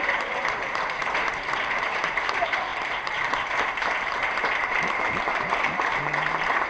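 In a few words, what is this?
applause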